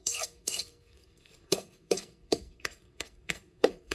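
A fork scraping and clinking against a stainless steel mixing bowl, stirring a damp, crumbly mix of ground pork rinds and water. About ten quick strokes, with a pause of about a second shortly after the start.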